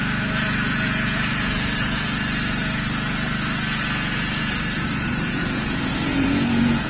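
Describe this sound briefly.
Engine of a Yağmur YET 300 walking tractor (pat pat) running steadily while tilling garden soil, slowly getting fainter.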